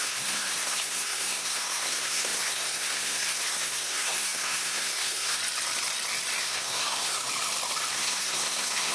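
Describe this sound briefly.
Water running steadily into a bathtub from the tap, a constant splashing hiss.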